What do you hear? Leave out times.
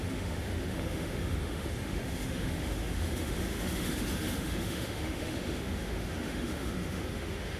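Intermodal freight train of pocket wagons loaded with semi-trailers rolling slowly past, a steady rumble of wheels on the rails.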